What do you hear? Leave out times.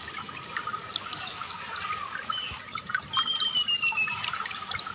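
Water trickling and flowing steadily, with a brown-chested jungle flycatcher (sikatan rimba dada coklat) singing over it in scattered high chirps, short slurred notes and quick runs of repeated notes.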